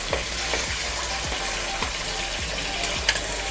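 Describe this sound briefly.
Baby onions sizzling in hot oil with mustard, fenugreek and cumin seeds in a clay pot, stirred with a spoon that ticks against the pot.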